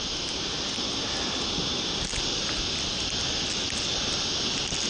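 Steady hiss of sea and wind around an open kayak, with a few light clicks about two, four and five seconds in as the popper lure and the hooked bonito are handled.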